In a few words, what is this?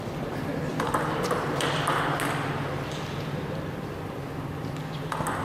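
ping pong ball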